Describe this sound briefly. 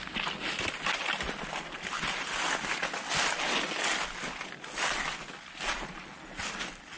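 Footsteps crunching through thick dry leaf litter.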